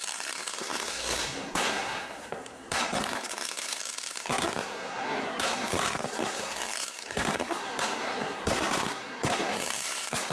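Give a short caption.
Fireworks going off: many sharp bangs and cracks in quick, uneven succession, over a steady crackling hiss.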